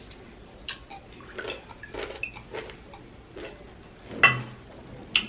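Close-miked bite and chewing of a large whole pickle: irregular wet crunches, mouth clicks and smacks, with one louder crunch about two-thirds of the way in.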